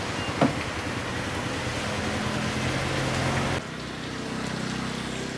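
A steady motor drone over an outdoor rushing noise, with one short knock about half a second in. A little under four seconds in the sound drops abruptly, leaving a quieter hum.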